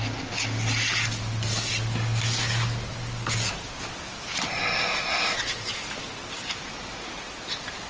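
Paper and sticker sheets being handled and shuffled: scattered light rustles, taps and scrapes, with a longer rustle about five seconds in. A low steady hum runs underneath and stops about three seconds in.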